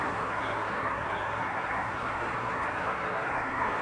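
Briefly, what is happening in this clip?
Road traffic.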